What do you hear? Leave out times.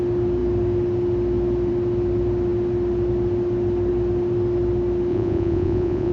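A single steady pure tone, a little below 400 Hz, holding one pitch at an even level throughout, with no rise, fall or fading.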